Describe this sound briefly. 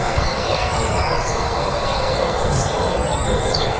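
Birds calling and singing: many short, high chirps and phrases over a steady background hiss.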